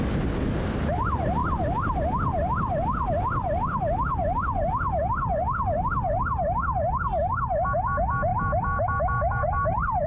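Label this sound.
siren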